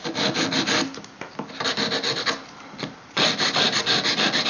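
Nail file rubbing across the tip of a fingernail to shorten it, in quick back-and-forth strokes that come in three runs with short pauses between them.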